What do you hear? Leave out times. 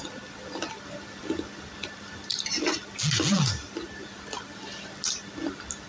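Close-miked chewing of Maggi instant noodles, with scattered small clicks of steel forks against steel plates.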